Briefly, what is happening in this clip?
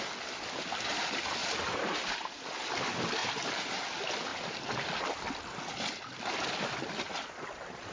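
Small waves washing into a rocky inlet.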